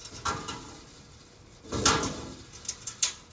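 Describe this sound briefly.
Nylock nuts being started by hand onto the mounting studs of a pull-down spice rack inside a wall cabinet: scattered light clicks and knocks of metal hardware.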